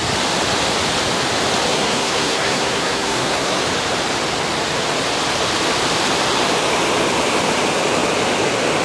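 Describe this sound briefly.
Steady rush of a mountain stream cascading over rocks into pools.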